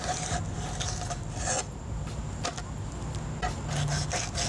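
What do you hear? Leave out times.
Knife slicing and scraping through fish fillets against a wooden cutting board while filleting opaleye: an irregular run of short rasping strokes of the blade on the wood.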